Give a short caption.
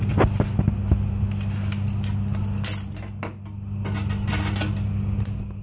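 Light taps, clicks and rustles of cardboard pieces and a steel ruler being handled on a tabletop, over a steady low hum.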